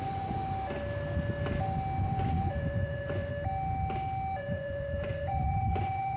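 Railway level-crossing warning alarm sounding a two-tone chime, alternating low and high notes of just under a second each with a sharp strike at each change: the warning that a train is coming and the barriers are closing. Motorcycle and street traffic rumble runs underneath.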